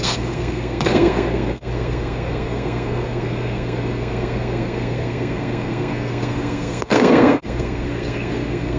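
Baseball pitches smacking into a catcher's mitt, two sharp pops about six seconds apart, each ringing out in the echo of a large indoor fieldhouse over a steady low hum.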